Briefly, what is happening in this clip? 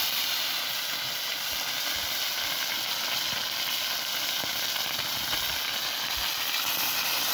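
Trout frying in oil in a small pan over an open wood fire.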